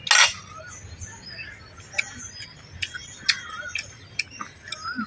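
Eating by hand: scattered soft clicks and smacks of a man eating rice and curry with his fingers, after one brief, sharp, louder noise just after the start.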